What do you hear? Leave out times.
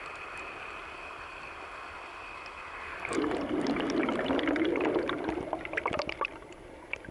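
Small waterfall rushing and splashing right at the camera.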